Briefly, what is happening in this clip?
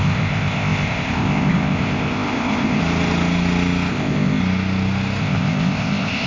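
International pulling tractor's diesel engine running hard under load on a pull.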